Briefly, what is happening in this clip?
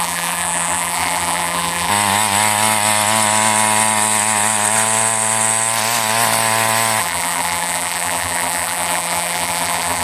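Small petrol engine of a mini weeder (rotary tiller) running steadily at high speed as its tines churn through dry soil. The engine pitch wavers slightly under the changing load.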